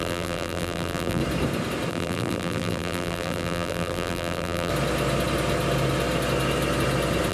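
Motorhome engine idling steadily, heard from underneath the coach, with a low steady hum joining about four and a half seconds in.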